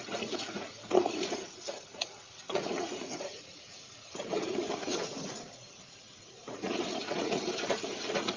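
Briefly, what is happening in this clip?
Hot oil sizzling in a steel pot as mustard seeds, cumin, urad dal and curry leaves fry, with a wooden spatula stirring and scraping against the pot in uneven spells and scattered sharp crackles.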